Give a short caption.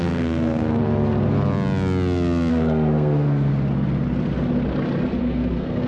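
Several North American T-6 Texan propeller planes with nine-cylinder radial engines flying past overhead in formation.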